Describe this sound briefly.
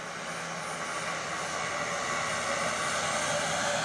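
Giant-scale radio-controlled AgustaWestland AW139 model helicopter in flight.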